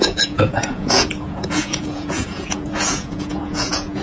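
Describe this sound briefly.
Close eating sounds.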